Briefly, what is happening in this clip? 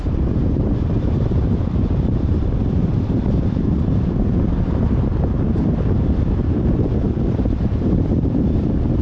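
Wind noise buffeting a car-mounted camera's microphone, with steady road noise from the car driving, low and even throughout.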